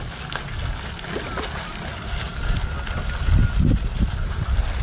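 Wind rumbling on the microphone in gusts, strongest about three seconds in, with a few faint clicks and thin distant chirps over it.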